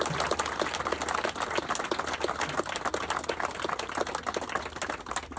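Audience applauding a speech's close: many hands clapping in a dense, uneven patter that thins out near the end.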